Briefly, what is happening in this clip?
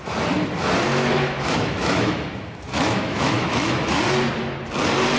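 Monster truck engine revving hard in a series of short throttle bursts, about seven surges, with the pitch climbing within several of them and dropping back between.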